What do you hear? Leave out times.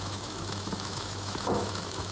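Paneer tikka skewers sizzling and crackling as they char directly over a gas burner's flame on a wire-mesh roaster, with scattered small crackles over a steady hiss.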